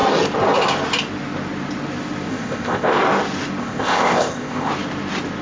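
Oil-paint brush scrubbing across a stretched canvas: about five short, scratchy strokes at uneven intervals, the loudest a little after three seconds in.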